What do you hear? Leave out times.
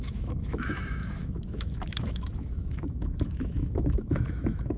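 Water lapping and slapping against a plastic kayak hull over a steady low rush, with scattered knocks and clicks on the boat.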